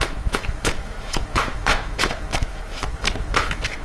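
A deck of tarot cards being shuffled by hand, a quick run of soft card slaps at about four a second.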